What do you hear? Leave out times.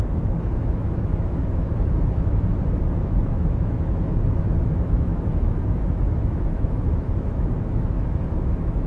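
Steady low rumble of a car driving, heard from inside the car: engine and tyre noise, even throughout with no sudden events.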